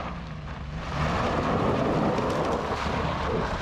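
A Jeep Grand Cherokee's engine runs under power as its wheels spin on loose gravel in a burnout. The engine note rises slightly, then about a second in it is swamped by a loud, steady hiss and spatter of spinning tyres and flung gravel.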